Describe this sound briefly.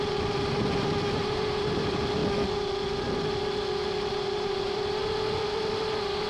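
Mini racing quadcopter's motors and propellers whining at a steady pitch, carried on its FPV video downlink.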